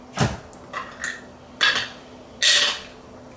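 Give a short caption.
Metal screw lid of a glass pickle jar being twisted off and set down on a wooden counter.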